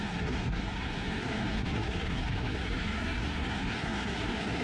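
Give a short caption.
Steady rushing noise of ocean surf and wind, with uneven low rumbling of wind on the microphone.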